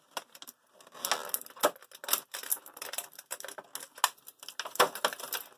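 Clear plastic toy packaging being handled and pulled out, crinkling and crackling in a fast, irregular run of sharp snaps.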